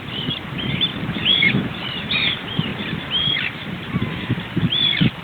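Gulls calling repeatedly, short arched cries, faint over a low rumbling background.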